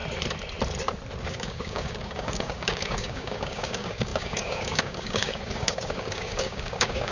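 Footsteps of several people walking on a woodland path, with irregular clicks and rattles of carried gear and the moving camera.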